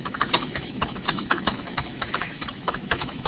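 Computer keyboard typing: quick, irregular keystroke clicks, several a second, with no pause.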